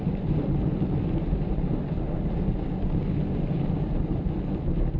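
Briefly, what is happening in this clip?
Steady rumbling rush of wind buffeting the microphone and the rattle of a mountain bike riding over rough off-road ground at speed.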